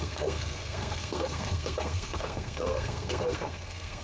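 Chopped onions sizzling as they fry in hot oil in a pan while being stirred. Irregular scrapes and knocks against the pan come every half second or so.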